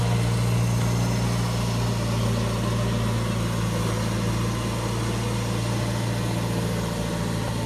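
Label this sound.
diesel engine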